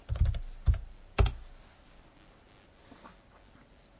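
A few quick computer keyboard keystrokes in the first second and a half, the last one the loudest.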